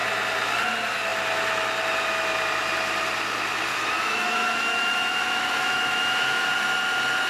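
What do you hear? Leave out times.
2010 Dodge 5500 bucket truck's engine running with the PTO engaged, driving the hydraulics of its ETI boom as the boom moves.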